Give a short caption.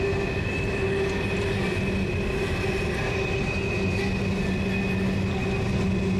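Steel coal hopper cars rolling past on the sharp Horseshoe Curve, a steady rumble of wheels on rail with continuous high-pitched wheel squeal, the sign of wheel flanges grinding against the curved rail.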